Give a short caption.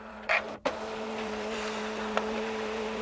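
A steady mechanical hum, two low droning tones over an even hiss, that starts abruptly.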